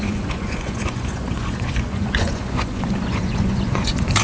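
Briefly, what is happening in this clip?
People chewing and biting into soft dumplings close to the microphone, with frequent short clicks of chopsticks on plates and the board, and a low steady hum underneath for much of the time.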